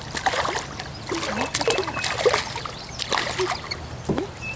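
A small hooked common carp splashing at the water's surface as it is reeled in and lifted out beside a canoe, with scattered light knocks and clicks.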